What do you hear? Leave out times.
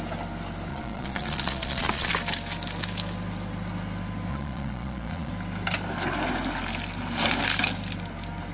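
Case 770 backhoe loader's diesel engine running steadily, its pitch shifting as the hydraulics work. Several times the bucket scrapes and crunches through stony soil.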